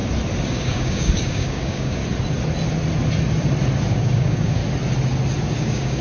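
Steady low mechanical hum with one sharp knock about a second in.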